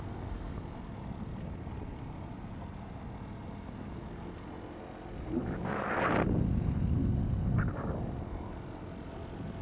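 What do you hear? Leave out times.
Dirt bike engine running while riding, its pitch rising and falling with the throttle.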